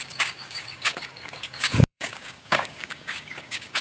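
Dry coconut husk fibre rustling and crackling in irregular bursts as it is pulled apart by hand, with one dull knock about two seconds in.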